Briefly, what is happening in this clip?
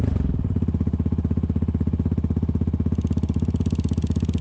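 Sport ATV's engine idling steadily under the rider.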